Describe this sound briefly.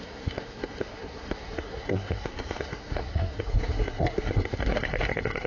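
Underwater sound through a submerged camera.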